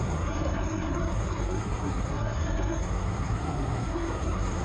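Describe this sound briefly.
Heavy wrecker's diesel engine running steadily, a constant low rumble, as it works its boom and winch lines to pull an overturned semi-truck upright.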